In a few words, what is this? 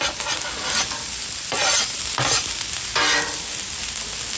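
griddle frying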